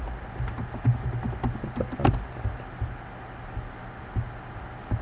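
A quick run of irregular clicks and knocks, loudest about one and a half seconds in, then two single knocks near the end, over a steady low electrical hum.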